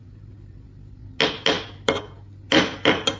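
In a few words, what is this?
spoon and jar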